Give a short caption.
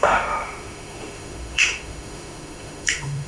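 Mouth clicks and lip smacks as a sip of neat whisky is tasted.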